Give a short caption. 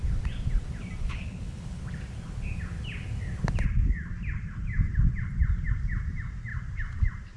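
Birds calling in the bush: short downward-sliding chirps.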